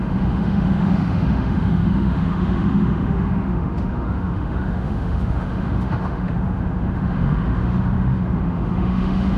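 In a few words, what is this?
police siren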